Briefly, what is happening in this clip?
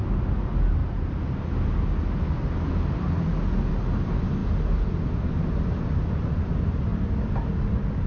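Steady road traffic noise, a continuous low rumble with a hiss over it.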